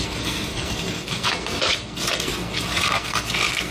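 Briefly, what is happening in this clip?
Thin plastic bag crinkling and rustling as rinsed grapes are tipped into it from a metal colander and the bag is wrapped up.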